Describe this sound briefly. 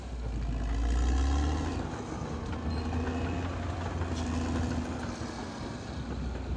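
Caterpillar D6R XL bulldozer's diesel engine running steadily.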